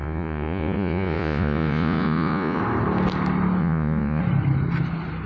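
A motor vehicle's engine passing by, growing louder to a peak around the middle and then fading. A single sharp click sounds just after the middle.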